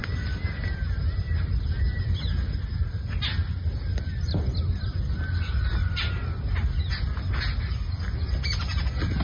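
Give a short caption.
Scattered short calls and chirps of birds, over a steady rumble of wind on the microphone.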